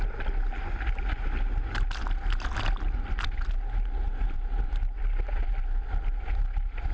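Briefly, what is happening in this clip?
Water rushing and splashing against a camera mounted on a water ski as the skier is towed across the water, a heavy, steady low rumble.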